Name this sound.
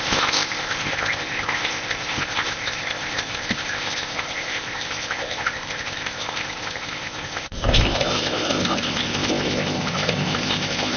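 stream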